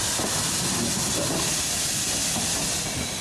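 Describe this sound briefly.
Steam locomotive hissing loudly as it moves off along the track.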